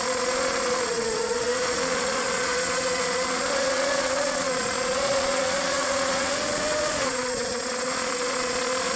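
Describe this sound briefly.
Quadcopter's electric motors and propellers humming loudly and continuously, heard close up from a camera on the airframe. The pitch keeps wavering up and down as the throttle changes in flight.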